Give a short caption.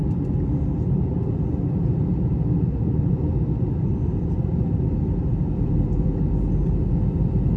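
Airbus A321-200 cabin noise in flight: the steady low rumble of the engines and airflow, with a faint steady hum above it.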